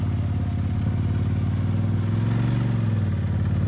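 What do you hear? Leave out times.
Polaris RZR Pro XP side-by-side's engine running at low speed with a few short revs, as when creeping it into a trailer's garage.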